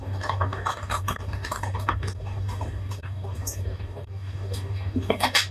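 Small screws being driven into a Canon 400D camera's metal back plate with a precision screwdriver, and fingers handling the camera's plastic and metal parts: light scattered clicks and scrapes, with a cluster of sharper clicks about five seconds in, over a steady low hum.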